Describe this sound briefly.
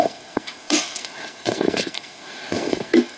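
Axe chopping into a small felled log: about a dozen sharp strikes at an uneven pace, with short pauses between groups of blows.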